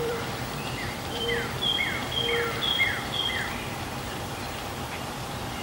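A small songbird singing a quick series of about five phrases, each a short high note paired with a falling slur, with three short low notes among them. Under it lies steady low background noise and a faint hum.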